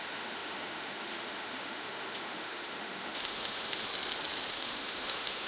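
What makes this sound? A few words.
frying pan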